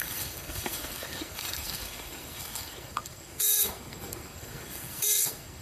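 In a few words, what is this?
electrofisher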